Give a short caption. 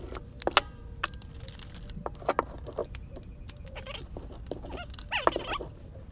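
Paint roller working wet paint over an MDF frame with a sticky, crackling patter, mixed with scattered light knocks and clicks as the frame and roller are handled and set down on the bench. The roller stipples the paint into a textured finish.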